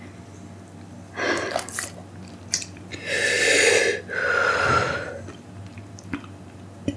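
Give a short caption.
A person blowing out hard through pursed lips against the burn of an extremely hot chili chip: four exhales.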